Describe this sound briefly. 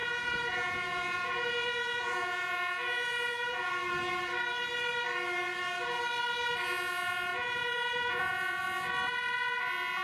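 Ambulance two-tone siren alternating steadily between a high and a low note.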